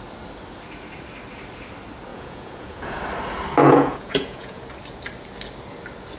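A ceramic-looking mug set down on a tabletop with a single solid knock about three and a half seconds in, followed by a lighter click and a few faint ticks. A faint steady high hiss runs underneath.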